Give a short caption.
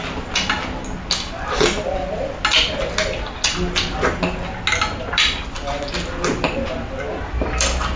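Close-up chewing and mouth sounds of a person eating fried pork wrapped in lettuce: irregular sharp clicks and crunches.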